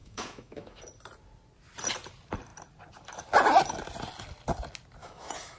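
Small zippered coin purse being handled: short clicks and rustles of its zipper and shell, with a louder rustle about halfway through as a hand works inside it, then sequin glitter shaken out into a palm.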